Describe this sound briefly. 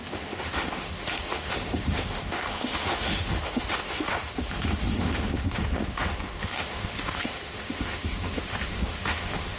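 Footsteps walking on stone paving, a long series of crisp, unevenly spaced steps.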